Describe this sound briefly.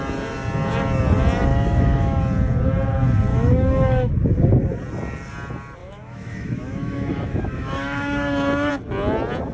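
Snowmobile engine revving hard, its pitch climbing and falling again and again with the throttle as the sled carves through deep powder.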